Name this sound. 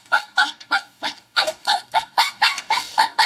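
dog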